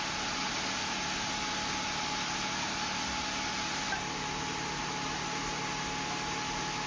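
Mobile crane's diesel engine running steadily, with a steady high-pitched whine over the engine's drone.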